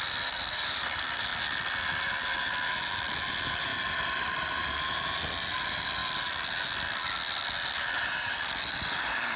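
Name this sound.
angle grinder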